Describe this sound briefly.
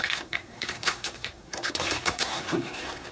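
Stiff cardstock petals being handled, bent and pressed together by hand.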